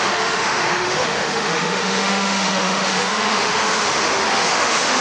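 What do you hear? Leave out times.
A pack of dirt-track street stock race cars running hard, loud and continuous, with several engines overlapping and their pitches rising and falling as the cars go through the turns and down the straights.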